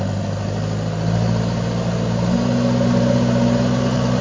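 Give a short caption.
Case backhoe loader's diesel engine running steadily at low revs.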